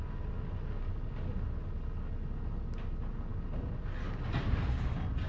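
EN57 electric multiple unit running along the line, heard from inside the carriage: a steady low rumble of wheels on rail. There are a couple of sharp clicks, and a burst of louder clatter begins a little over three and a half seconds in.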